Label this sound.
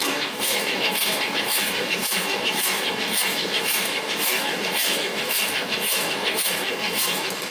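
diesel engine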